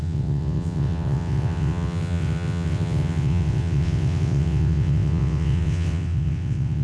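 Motorcycle engine running steadily and close by, a loud, even low drone with a rapid firing pulse.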